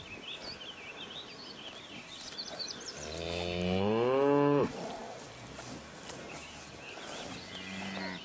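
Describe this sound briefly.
Cattle mooing.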